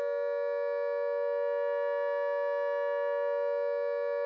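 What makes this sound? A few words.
siren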